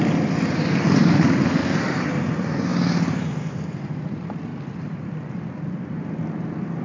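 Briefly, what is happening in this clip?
A column of motorcycles riding past at highway speed, the engine sound swelling as each group goes by and falling back between them.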